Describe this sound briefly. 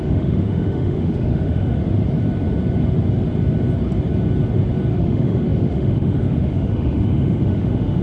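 Airliner cabin noise in flight: a steady low rumble of jet engines and rushing air, with a faint steady whine above it.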